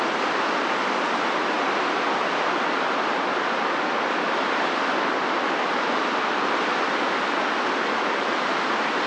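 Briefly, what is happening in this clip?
Surf breaking along a beach: a steady, even wash of waves with no single crash standing out.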